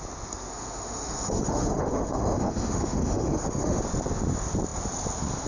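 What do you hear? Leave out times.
Street traffic with wind buffeting the phone microphone, a gusty low rumble that rises and falls throughout.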